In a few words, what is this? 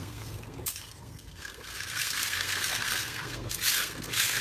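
clay pieces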